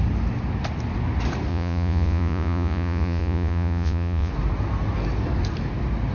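Street traffic: a steady low rumble of motor vehicles with a few brief clicks.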